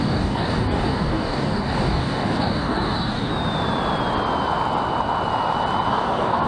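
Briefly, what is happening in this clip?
Electric motor and propeller of a small RC plane whining, heard from its onboard camera with wind rushing over the microphone.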